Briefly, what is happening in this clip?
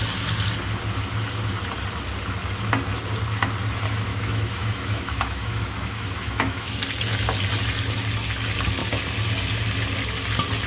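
Cut green banana pieces being swished by hand in a bowl of water, with small clicks and splashes.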